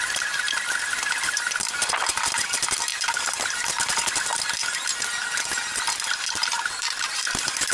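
Steel spanners clicking and clinking on the nuts and bolts as caster wheels are bolted onto a mobile base's steel brackets: many small, irregular metallic clicks.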